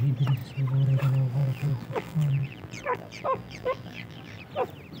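Grey francolin chicks peeping: many short, high, downward-falling peeps, the loudest ones about two and a half seconds in.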